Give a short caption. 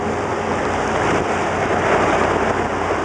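Steady wind noise buffeting the microphone over the rushing, hissing water of a tour boat's breaking wake wave.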